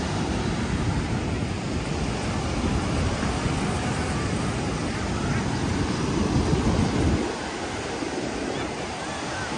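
Ocean surf washing onto the beach, with wind buffeting the microphone. The low wind rumble drops away suddenly about two-thirds of the way through, leaving the steady wash of the waves.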